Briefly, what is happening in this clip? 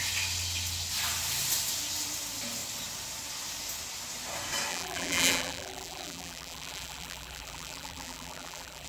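Food frying in hot oil in a pan on a gas stove.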